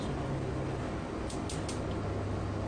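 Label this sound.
grill igniter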